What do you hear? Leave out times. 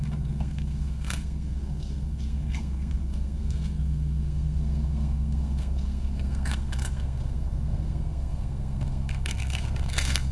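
European badger chewing a prawn cracker.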